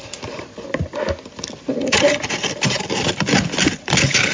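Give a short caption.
Cardboard box being handled on a desk.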